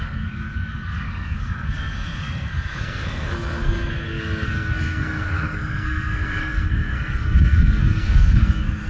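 Dynam C-188 Air Tractor electric RC model plane flying overhead: the steady whine of its brushless motor and propeller, wavering slightly in pitch. Under it is a low rumbling noise that gets loudest near the end.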